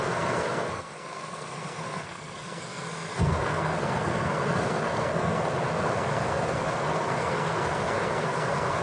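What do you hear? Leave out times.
The J16-B jet kart's jet engine running with its afterburner, fitted with a new flame holder, lit.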